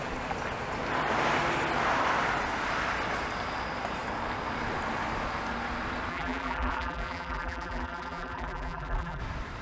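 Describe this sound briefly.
Volvo prime movers hauling race car transporter trailers drive past, their diesel engines and tyres running steadily.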